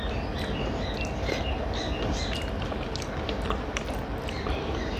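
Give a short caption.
Eating sounds, chewing and mouth clicks.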